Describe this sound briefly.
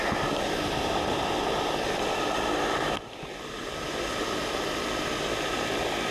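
Open-air vertical wind tunnel's large fan blowing a loud, steady rush of air up through the safety net, with a faint steady whine from the fan under the rushing.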